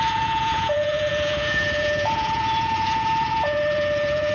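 Railway level-crossing warning alarm sounding its steady two-tone hi-lo signal, each tone held about a second and a half, warning that a train is approaching. Waiting motorcycle engines idle low underneath.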